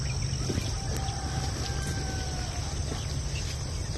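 Distant domestic fowl giving one drawn-out call of about two seconds, over a steady high-pitched drone of insects and a low rumble.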